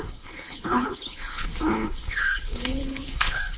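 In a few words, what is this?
chicken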